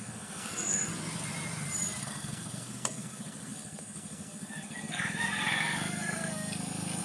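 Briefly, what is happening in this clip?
Motorcycle engine running steadily while riding, with road and wind noise.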